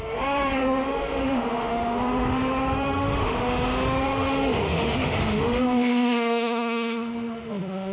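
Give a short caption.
Rally car approaching flat out and passing.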